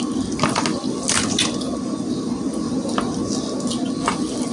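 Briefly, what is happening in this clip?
Close-up eating sounds of rice with gravy: wet mouth smacks and a handful of short, sharp clicks spread through, over a steady low hum.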